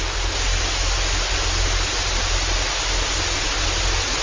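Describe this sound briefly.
Steady, loud hiss of static with a low hum underneath.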